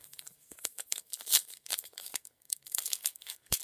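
Foil trading card pack wrapper being crinkled and torn open by hand: an irregular run of crackles and rips.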